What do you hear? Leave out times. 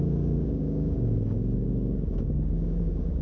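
Side-by-side UTV engine running, heard from the driver's seat, its pitch rising and falling as the throttle changes.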